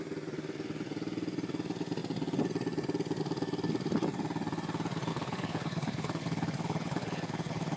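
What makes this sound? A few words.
go-kart engine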